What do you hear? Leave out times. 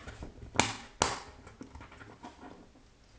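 Small clicks and clinks of steel balls and printed plastic as the cage is pressed into a 3D-printed deep groove ball bearing.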